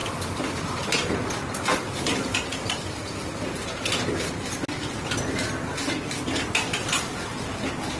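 Dishes and utensils clinking and knocking at irregular moments over a steady background din.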